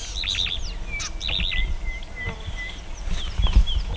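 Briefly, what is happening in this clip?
Outdoor bush ambience.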